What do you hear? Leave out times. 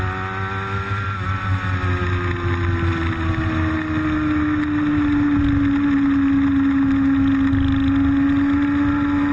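Vehicle engine heard from onboard at racing speed, a steady high drone whose pitch follows the speed.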